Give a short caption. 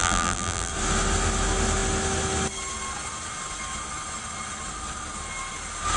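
Band sawmill running steadily, its blade sawing a durian log into planks. Several louder stretches with a hiss come as the blade cuts through the wood, and between them the saw hums evenly.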